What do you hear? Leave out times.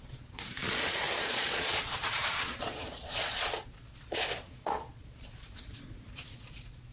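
Fast-food packaging being handled on a table: a paper cup set down with a tap.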